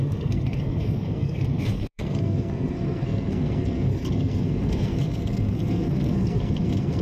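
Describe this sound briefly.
A moving car heard from inside: a steady low rumble of engine and tyres on the road.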